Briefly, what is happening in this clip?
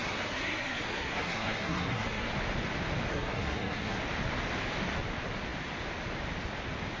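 Wind rushing over the microphone of a camera carried aboard a Parkzone Radian model glider in flight: a loud, steady rush of airflow noise with no clear tone in it.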